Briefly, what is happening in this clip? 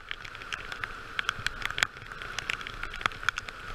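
Whitewater rapid rushing and churning around a kayak, with dense clicks and taps of spray splashing onto the camera.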